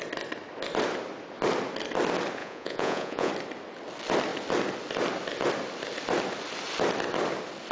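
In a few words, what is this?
fireworks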